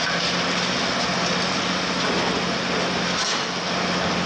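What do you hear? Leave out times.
Cat 352F demolition excavator's Cat C13 diesel engine running steadily under load, with scattered cracks and knocks of concrete being broken by the demolition attachment.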